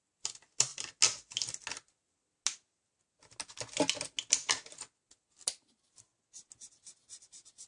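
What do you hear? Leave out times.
Felt-tip marker colouring on paper.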